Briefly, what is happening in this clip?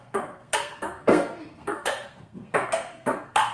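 Ping pong rally.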